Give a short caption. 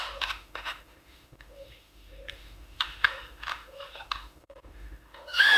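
Plastic clicks and knocks as a red cordless drill is handled.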